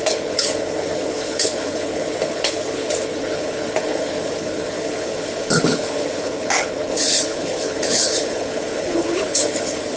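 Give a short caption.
Spatula scraping and clinking against a wok as sliced green chilies and meat are stir-fried, with a sizzle and a steady hum underneath.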